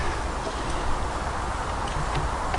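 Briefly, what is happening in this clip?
Sharp mechanical clicks from an FX Impact M3 PCP air rifle being handled between shots, as the action is cycled to chamber the next pellet.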